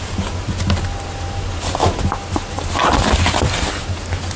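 A cat pawing and batting at a string toy on foam floor mats: soft scattered taps and scuffles, with a quicker flurry about three seconds in.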